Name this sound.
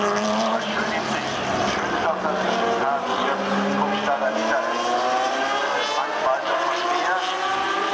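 race car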